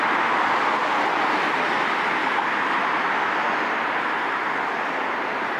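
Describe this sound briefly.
Steady road traffic noise from passing cars, swelling now and then as vehicles go by.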